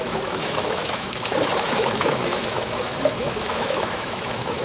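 Water splashing and churning as African penguins swim and dive in their pool while being fed.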